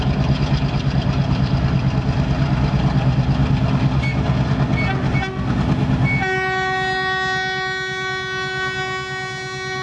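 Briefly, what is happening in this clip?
Indian Railways diesel locomotive approaching with its engine running.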